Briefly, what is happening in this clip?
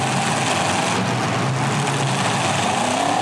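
Several demolition derby cars' engines revving loudly, repeatedly rising and falling in pitch as the cars accelerate and ram one another.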